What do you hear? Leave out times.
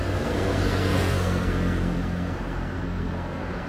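Roadside traffic: vehicles passing one after another.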